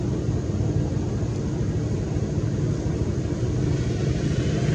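A steady low engine-like rumble with a faint hum, unchanging in level.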